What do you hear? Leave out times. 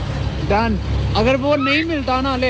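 Men's voices talking over a steady low rumble of a nearby idling vehicle engine.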